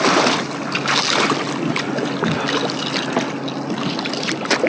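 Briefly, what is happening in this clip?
Hooked yellowfin tuna thrashing at the surface beside a kayak: water splashing and sloshing unevenly.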